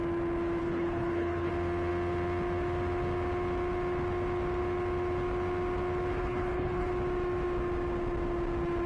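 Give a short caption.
Suzuki GSX-R1000 inline-four engine running at steady revs while the bike cruises. The engine note holds an almost constant pitch throughout, over a low rumble of wind and road noise.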